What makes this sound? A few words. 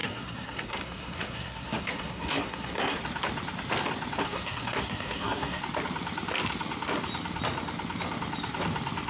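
footsteps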